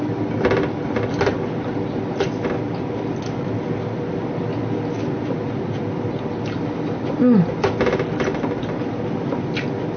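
Eating sounds of a person eating rice and fried fish by hand: soft chewing with scattered small clicks and taps of fingers on the plate, over a steady low hum. About seven seconds in comes the loudest sound, a short one that drops in pitch.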